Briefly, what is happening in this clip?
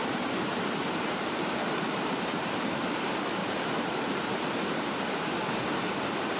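Brown floodwater pouring over a low concrete dam crossing, rushing and churning in white water: loud and steady.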